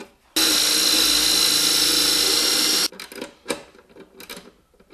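Wire brush on a power drill running steadily for about two and a half seconds, scrubbing paint off the car body's ground point down to bare metal so the amplifier ground makes clean contact. It starts and stops abruptly, with a few faint clicks from a socket ratchet around it.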